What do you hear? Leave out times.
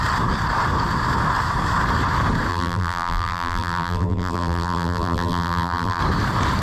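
Wind rushing over an action camera's microphone while skiing downhill, with the steady hiss and scrape of skis on groomed snow underneath.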